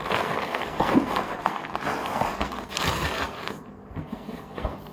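Plastic courier mailer bag crinkling and rustling as a box is pulled out of it. The rustling dies down about three and a half seconds in, leaving a few small handling clicks.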